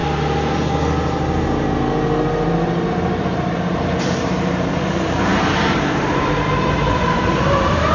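Fire apparatus responding with its siren wailing: the pitch sinks slowly, then climbs again about two-thirds of the way through, over the heavy rumble of the truck's engine and road noise. A brief sharp sound cuts in about halfway.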